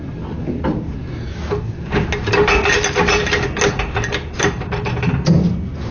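Hand tools working on a truck's front leaf spring hardware: a quick run of metallic clicks in the middle, with a couple of sharper metal knocks after it.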